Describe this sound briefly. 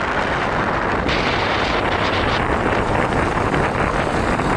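Loud, steady wind rushing over the microphone of a camera moving along a road.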